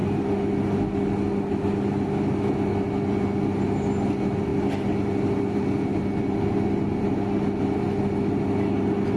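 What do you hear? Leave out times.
Heavy diesel engines of a Vögele asphalt paver and the dump truck feeding it, running at a steady, unchanging speed with a constant hum.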